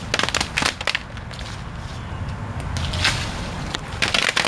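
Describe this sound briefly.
Ripe mulberries falling from the tree onto plastic tarps, each berry landing with a sharp tap on the plastic. The taps come at irregular times, sometimes several in quick succession.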